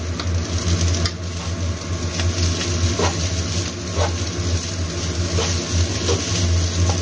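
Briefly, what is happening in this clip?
Rice sizzling in a hot nonstick wok on an induction cooker as it is stir-fried, with frequent small clicks and scrapes of the spatula turning it against the pan, over a steady low hum.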